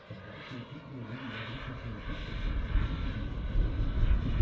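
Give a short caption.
Four small jet turbines (JetsMunt 166) on a large model Airbus A380 in flight: a steady turbine whine and hiss.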